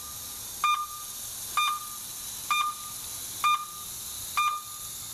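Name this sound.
scissor lift alarm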